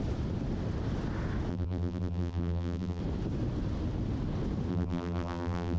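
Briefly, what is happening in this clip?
A car driving along a road: a steady low rumble of tyres and engine.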